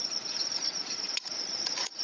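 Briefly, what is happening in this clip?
Insects trilling steadily in a high, fast-pulsing note.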